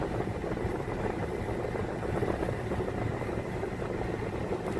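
Car engine and tyres heard from inside the cabin as the car rolls slowly: a steady hum of engine and road noise.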